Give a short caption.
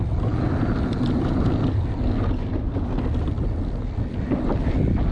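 Mountain bike descending a dirt and gravel trail: wind buffets the camera microphone over steady tyre rumble and rattling from bumps.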